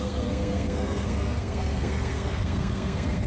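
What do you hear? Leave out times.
Small waves lapping and washing up on a sandy shore, under a steady rumble of wind on the microphone.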